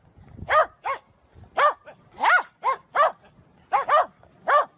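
Corgi barking: about ten short, high barks in an uneven run, some coming in quick pairs.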